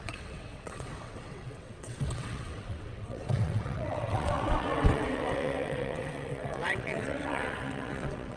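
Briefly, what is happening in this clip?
Badminton doubles rally: repeated sharp racket strikes on the shuttlecock and quick footfalls on the court, in a large sports hall.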